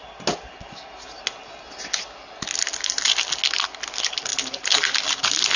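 Trading card pack wrapper being torn open and crinkled, a dense crackling that starts about two and a half seconds in and runs for about four seconds, after a few faint taps of cards being handled.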